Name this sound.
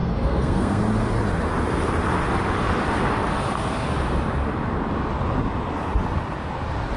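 traffic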